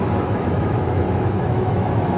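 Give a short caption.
Steady rumble and low hum inside a car's cabin as it drives slowly along, road and engine noise with no distinct events.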